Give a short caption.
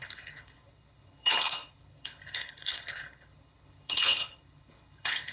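Steel spoon scooping ice cubes out of a glass bowl and tipping them into drinking glasses: a run of sharp clinks and clatters of ice, spoon and glass, several with a brief glassy ring.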